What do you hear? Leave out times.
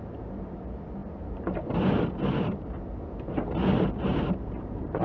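Car windshield wipers sweeping the wet, snowy glass, each cycle a pair of swishes, one for the stroke across and one for the stroke back.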